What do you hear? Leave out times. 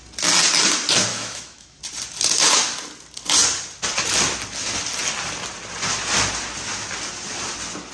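Plastic wrapping and cardboard rustling and crackling as a compressed, roll-packed mattress is pulled from its carton and unwrapped.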